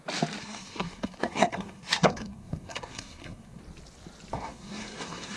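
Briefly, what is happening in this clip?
Footsteps on gravel and a series of knocks as a wooden block is set down against a pickup's back tire as a wheel chock.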